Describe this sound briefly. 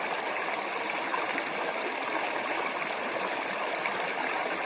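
Spring-fed forest stream running over rocks: a steady, unbroken rush of water.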